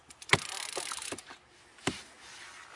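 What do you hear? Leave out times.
Handling knocks from fishing tackle and boat while a fish is played on a hard-bent rod.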